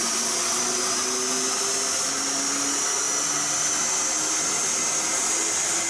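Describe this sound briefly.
Opel Astra J OPC, with catless downpipe and remap, running on a chassis dynamometer: a steady loud rush of engine, rollers and airflow, with a high whine that rises slowly in pitch.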